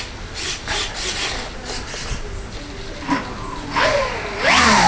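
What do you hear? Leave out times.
Rubbing and handling noises.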